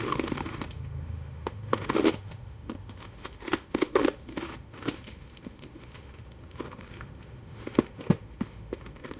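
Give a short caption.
A cardboard parcel wrapped in packing tape being cut and torn open by hand: bursts of tape and cardboard tearing and crinkling, with scattered small clicks and scrapes.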